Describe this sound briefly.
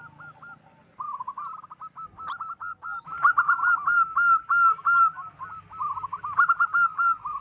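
Zebra dove (perkutut) cooing: runs of rapid, trilled coos, repeated phrase after phrase with short pauses between them.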